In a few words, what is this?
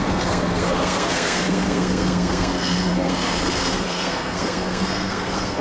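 boat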